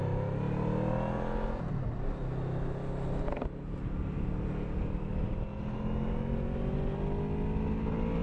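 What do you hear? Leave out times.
Honda VFR800F's V4 engine accelerating up through the gears.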